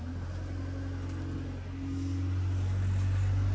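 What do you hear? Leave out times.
Single-decker bus's diesel engine running at the stop.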